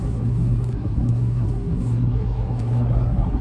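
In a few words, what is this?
machine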